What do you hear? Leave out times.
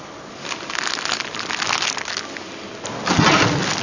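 Clear plastic bag of kimchi crinkling and rustling as gloved hands twist and knot it shut, with packing rustles and light knocks.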